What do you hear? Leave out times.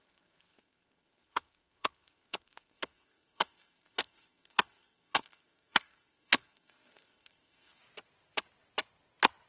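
Hatchet chopping a point onto a wooden stake braced against a stump.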